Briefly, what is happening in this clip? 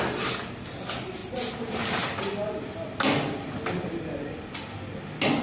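Broom sweeping a tiled floor.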